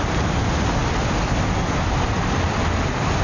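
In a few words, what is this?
traffic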